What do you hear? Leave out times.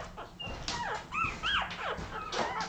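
Newborn Australian terrier puppies squeaking and whimpering.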